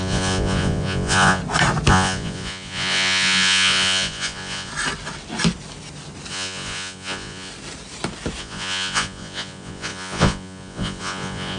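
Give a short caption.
A tissue rubbing and wiping over the enamelled metal of a vintage Reeves student's watercolour tin, in soft swishing strokes, with scattered light clicks and taps as the tin is handled.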